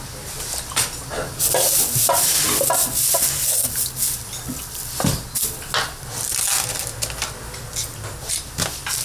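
Kitchen knife chopping on a cutting board in about ten uneven strokes, with light rustling between them.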